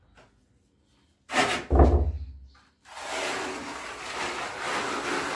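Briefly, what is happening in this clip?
Ceramic wall tiles being set into tile adhesive.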